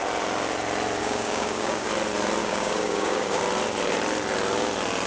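Diesel engine of a pulling truck running at full power as it drags a weight-transfer sled, a loud, steady drone.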